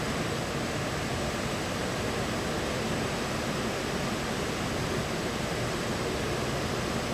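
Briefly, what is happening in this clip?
PR 5000 VG marquee washing machine running: a steady, loud, even rush of water and machinery, with a thin high whine over it.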